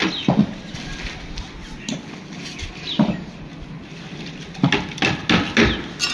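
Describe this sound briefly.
Scattered knocks, scrapes and shuffles of hand work in a damp sand-cement mortar bed while a marble floor is laid.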